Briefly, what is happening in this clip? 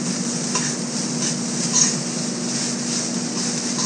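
Metal spoon scraping and clinking irregularly against a metal wok while stirring rice being fried into sinangag, over a steady sizzle and a steady low hum.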